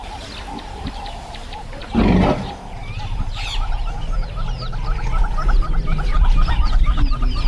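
Birds chirping in quick, repeated rising notes over a low rumbling noise that grows louder toward the end. About two seconds in, a short loud animal call stands out.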